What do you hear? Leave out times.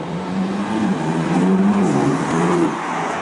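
BMW M4's twin-turbo straight-six accelerating past.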